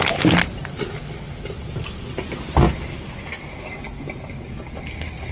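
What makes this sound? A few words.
chewing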